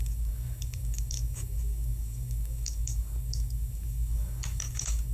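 LEGO bricks being handled: faint scattered plastic clicks and taps, with a few sharper clicks about four and a half seconds in, over a steady low hum.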